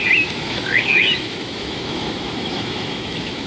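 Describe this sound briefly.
Wild birds calling.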